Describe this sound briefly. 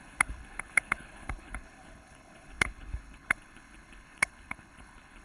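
Mountain bike ridden over sidewalk paving: irregular sharp clicks and knocks as the bike and helmet-camera rig jolt over the bumps, over a low rumble of wind on the microphone.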